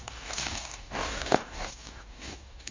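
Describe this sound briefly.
Footsteps through tall dry weed stalks, the brittle stems brushing and crackling in an irregular run of small snaps.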